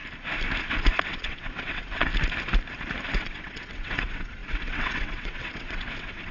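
Mountain bike climbing a dirt and grass track under hard pedalling: a steady rustling hiss of tyres on the ground, broken by irregular clicks and knocks from the bike's drivetrain and frame. The tensioned chain crackles on sand and grit under the heavy pedalling.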